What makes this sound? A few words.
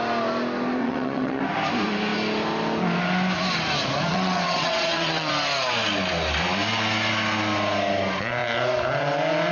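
rally car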